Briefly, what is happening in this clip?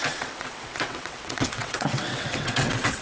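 Laptop keyboard being pried up and lifted off by gloved hands: a scatter of light plastic clicks and rattles at irregular intervals.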